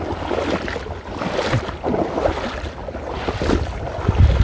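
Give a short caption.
Shallow river water swishing and splashing unevenly around a wading angler's legs.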